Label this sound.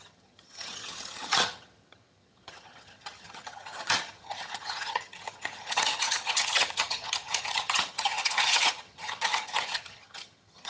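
packaging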